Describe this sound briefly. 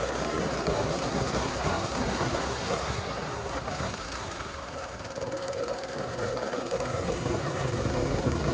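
Low-powered rental go-kart engine running hard, heard from the driver's seat while the kart laps the track.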